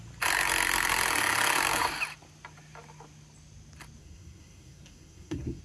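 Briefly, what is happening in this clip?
Cordless drill fitted with a 90-degree angle attachment driving screws into deck blocking, in two runs with a fast rattle.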